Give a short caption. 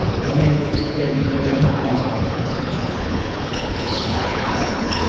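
Dodgeball game in a large echoing sports hall: players and spectators shouting and calling over each other, with the thuds of balls bouncing and hitting several times.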